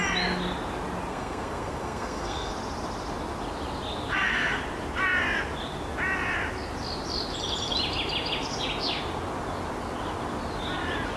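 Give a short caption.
Birds calling over a steady outdoor hiss.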